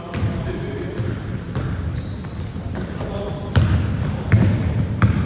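Basketball bouncing on a hardwood gym floor during play, with several sharp bounces in the second half. Short high squeaks and players' voices echo in the hall.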